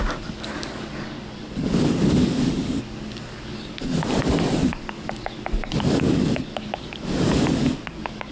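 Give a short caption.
Makeup brush bristles rubbed and swept across a foam-covered microphone in close-up mic scratching.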